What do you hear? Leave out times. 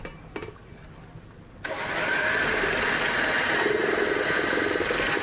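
Electric hand mixer beating egg yolks and sugar until foamy in a stainless steel bowl under a clear plastic splash guard. A few light handling clicks come first.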